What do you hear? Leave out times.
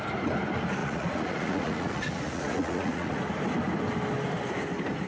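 Schindler-built BLT articulated tram passing close by. Wheels rumble and clatter on the rails, with a faint whining tone over them.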